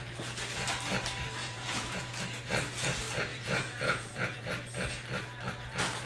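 Short, irregular grunts and snuffles from a French bulldog mother and her nursing week-old puppies, several a second.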